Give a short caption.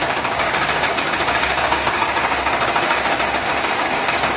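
Several small electric wool-spinning machines running together, a steady fast mechanical rattle and hum.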